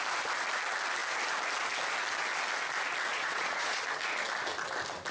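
Audience applauding, starting suddenly and holding steady, then thinning out near the end.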